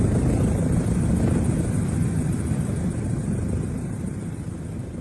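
Aircraft noise heard from on board: a steady low rumble of engine and airflow that fades out near the end.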